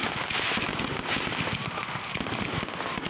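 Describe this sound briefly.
Fireworks finale barrage: a dense, unbroken string of rapid pops and bangs, many shots going off at once, with crackling between them.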